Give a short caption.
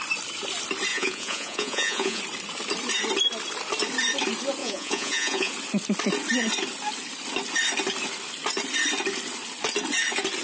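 Water pouring and splashing into a plastic crate packed with live catfish and climbing perch, the wet fish flapping and slithering against each other and the crate in a steady crackling splash.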